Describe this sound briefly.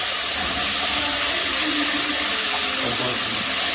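Chopped onion, tomato, sweet pepper and scallion sizzling in hot oil in a pot, a loud steady hiss.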